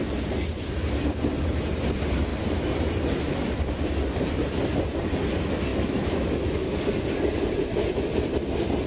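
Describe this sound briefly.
Freight train cars rolling past close by, their steel wheels clacking over rail joints in a steady rhythm over a continuous rumble.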